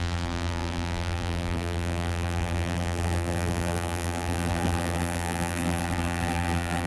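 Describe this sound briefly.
A freight train passing close by, hauled by two electric locomotives.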